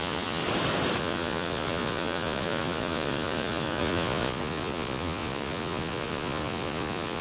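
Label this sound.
river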